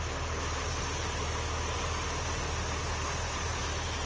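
John Deere 3350 tractor's diesel engine running steadily while its hydraulic lift arms raise the pick-up hitch hook into place.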